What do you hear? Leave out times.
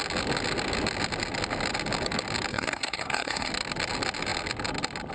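Airflow rushing over the wing-mounted camera's microphone as a tandem hang glider glides in low to land.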